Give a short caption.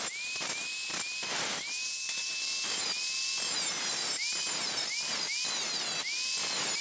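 An angle grinder's cutoff wheel is cutting a new sheet-steel floor pan, a steady hissing grind of abrasive on metal.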